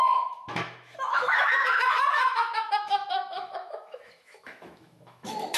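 A girl laughing hard in a long run of ha-ha pulses that falls in pitch. It follows a high held squeal at the start and a single sharp smack a little under a second in.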